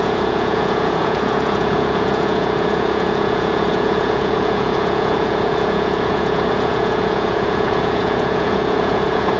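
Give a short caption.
Light aircraft's piston engine and propeller droning steadily, heard inside the cabin.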